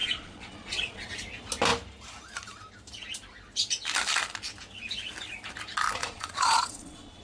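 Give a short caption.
Candy-coated chocolate buttons and small plastic candy pieces handled on a tabletop: scattered clicks, taps and short rattles.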